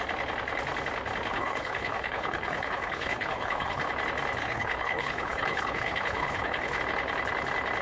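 Steady machine running sound with a constant high-pitched whine and a faint low pulsing, unchanging throughout.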